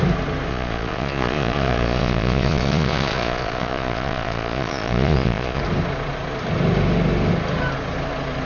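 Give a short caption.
Farm loader's engine running steadily under load, heard from inside the cab while it lifts and carries large square alfalfa bales on a bale fork.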